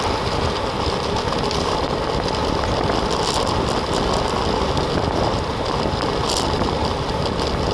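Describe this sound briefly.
Steady wind and rolling road noise picked up by a camera mounted on a bicycle riding on a paved road, with scattered sharp clicks and knocks from bumps.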